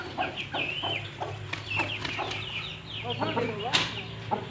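Backyard chicks peeping over and over in short falling chirps, with a lower chicken call about three and a half seconds in and a sharp click about four seconds in.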